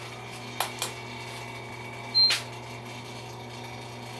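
Switches and knobs clicking on a machine's control panel: two sharp clicks about a second in, then a louder click with a short high beep about two and a half seconds in, over a steady electrical hum from the running machine.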